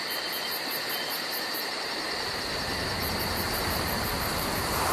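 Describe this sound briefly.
Outdoor field ambience of crickets and other insects chirring steadily in high, fast-pulsing trills.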